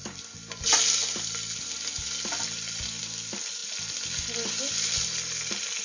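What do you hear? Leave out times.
Sliced onions sizzling in hot oil in an aluminium pressure cooker.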